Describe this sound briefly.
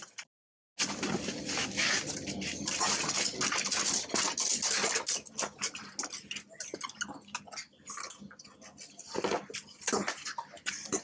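Long-tailed macaques moving and grooming close by.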